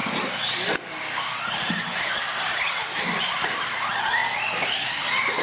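Several radio-controlled UTV trucks racing on a smooth concrete floor. Their electric motors whine, rising and falling in pitch with the throttle, with tyres squealing. An abrupt cut comes about a second in.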